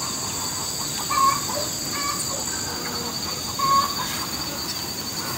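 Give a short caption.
Insects droning steadily in a high, even pitch.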